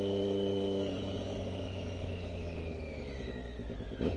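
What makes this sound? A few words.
motorcycle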